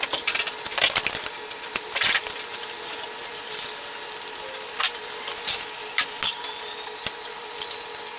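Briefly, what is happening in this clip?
Hand tools clinking and tapping on the metal fitting of a braided oil-cooler line as the loose, leaking fitting is worked off. Irregular sharp metallic clicks.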